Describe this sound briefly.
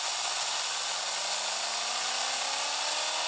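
Tesla turbine running on compressed air and spinning up.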